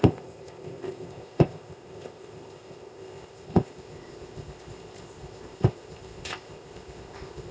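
Metal parts of a disassembled demolition hammer being handled and set down on a workbench: about five sharp knocks spaced a second or two apart, the first two the loudest, over a low steady hum.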